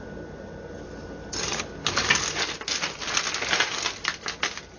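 A hand rummaging in a clear plastic zip-top bag full of costume jewelry: the bag crinkles and metal pieces and chains clink together. This starts about one and a half seconds in and lasts about three seconds.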